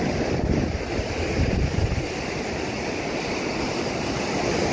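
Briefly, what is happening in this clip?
Ocean surf breaking on the beach at night.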